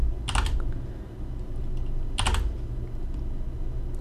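Computer keyboard keys clicking in two short bursts, about half a second in and again about two and a half seconds in, over a low steady hum.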